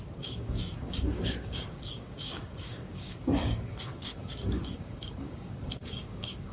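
Stiff paintbrush dabbing and scrubbing black acrylic paint into a pink insulation-foam wall, a run of short, faint scratchy strokes about three a second with a few soft handling bumps.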